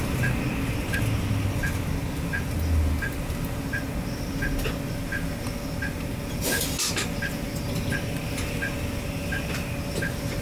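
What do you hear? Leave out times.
Cabin sound of a Hino S'elega highway coach in city traffic.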